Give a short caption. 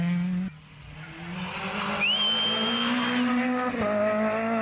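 Ford Fiesta rally car's engine revving hard out of a hairpin and pulling up through the gears with quick upshifts.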